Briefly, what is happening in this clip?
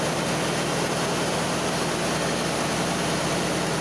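Steady drone of running machinery in a ship's engine room, with a constant low hum.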